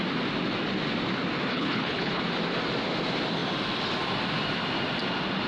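Steady, noisy rush of road traffic, cars and motorcycles passing, made louder by the echo under a road flyover. A short sharp sound comes right at the start.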